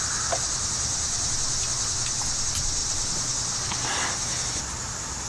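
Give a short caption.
Steady high-pitched chorus of insects, with a few short clicks and knocks scattered through it.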